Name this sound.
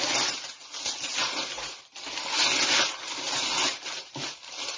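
paper packaging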